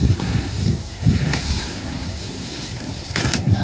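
A BMX bike coming over packed-dirt jumps: tyre and chain noise with some mechanical clicking from the bike, and a few short sharp knocks near the end as it hits the jump.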